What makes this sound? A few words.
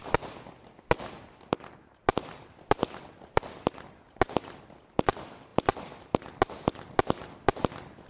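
firework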